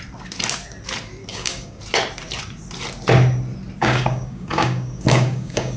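Butter slime being pressed and poked with fingertips, giving short sticky clicks about twice a second. The clicks get louder about halfway through.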